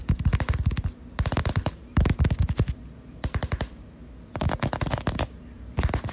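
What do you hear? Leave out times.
Rapid ASMR tapping sounds in quick bursts of several crisp clicks each, about a dozen bursts with short pauses between.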